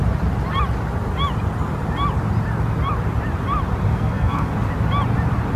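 A bird calling over and over, short rise-and-fall notes about two a second, over a steady low rumble.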